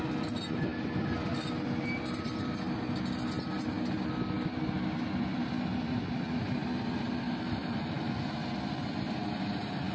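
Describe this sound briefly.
Hitachi hydraulic crawler excavator's diesel engine running steadily under working load as it lifts and swings a steel pipe.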